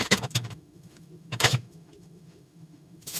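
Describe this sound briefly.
A few short knocks.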